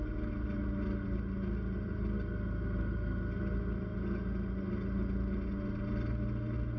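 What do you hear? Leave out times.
Side-by-side UTV engine running at a steady pace.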